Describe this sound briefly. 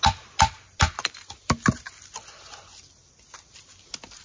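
Wooden baton striking the spine of a Reiff Knives Circadian bush knife, driving the blade across the grain through a small piece of wood.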